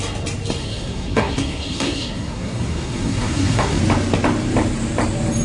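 Heavy knife chopping through tilapia on a wooden chopping block: a series of sharp knocks, some spaced out, then a quicker run of chops about four seconds in, over a steady low hum of background noise.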